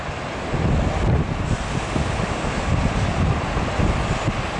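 Boeing 747-400F's four jet engines at takeoff power as the freighter lifts off and climbs, a steady rushing noise heaviest in the low end, with wind buffeting the microphone.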